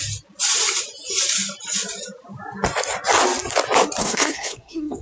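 Small folded sheets of white paper rustling and sliding against one another as they are gathered by hand, in several short bursts.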